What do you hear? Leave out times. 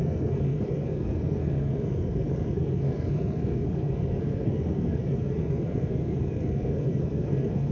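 Steady cabin noise of an Airbus A220-300 airliner in flight, heard from inside the cabin: the even, deep rush of its Pratt & Whitney PW1500G geared turbofan engines and the airflow, with a low steady hum and no change in level.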